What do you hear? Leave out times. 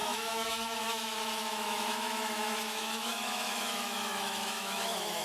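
DJI Phantom Vision 2 Plus quadcopter's four propellers humming steadily as it hovers low and sets down.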